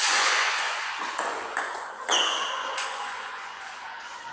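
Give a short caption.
Table tennis rally: the plastic ball clicking sharply off the rubber-faced bats and the table in a quick, uneven run of hits, with a short echo after each.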